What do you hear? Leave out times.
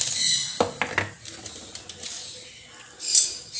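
Plastic handle casing of an electric mosquito bat being handled and set down on a wooden table: scraping and rustling.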